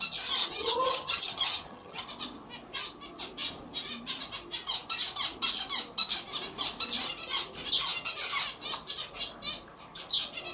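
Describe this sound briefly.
Zebra finches bathing in a clay water bowl.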